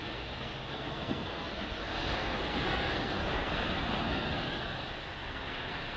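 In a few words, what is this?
ocean waves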